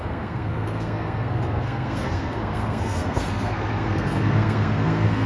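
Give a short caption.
City street traffic.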